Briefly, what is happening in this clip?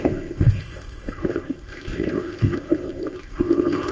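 Muffled underwater water noise picked up by a camera held below the surface while a snorkeler swims: a steady low rumble with many small knocks and clicks throughout.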